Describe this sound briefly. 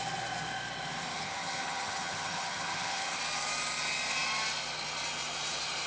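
Makita circular saw cutting through a full 4-inch-thick wooden beam, deeper than its blade reaches, running steadily under load.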